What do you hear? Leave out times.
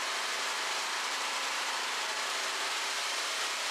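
572-cubic-inch all-aluminum supercharged Hemi V8 with twin carburettors running hard at high revs on an engine dyno.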